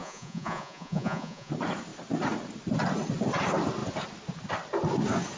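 A horse's hoofbeats on soft sand arena footing, a run of muffled thuds that grow louder as it comes closer.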